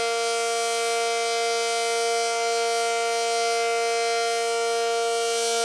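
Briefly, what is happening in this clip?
ACA Cyclone 120 naturally aspirated omnidirectional outdoor warning siren sounding a steady tone at full speed during a test, its pitch holding level without winding down.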